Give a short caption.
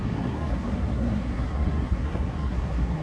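Running noise heard inside a moving MTR C-Train carriage: a steady low rumble of wheels on rail, with the traction motors' hum rising and fading in several stretches.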